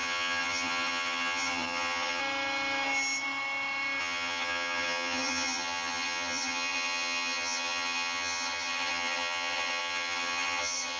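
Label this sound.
CNC router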